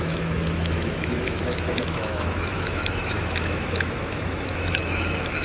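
Outdoor street background: a steady low hum with scattered faint clicks and rustles.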